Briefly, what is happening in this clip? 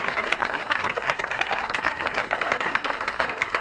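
Audience applause: many people clapping together in a dense, steady patter.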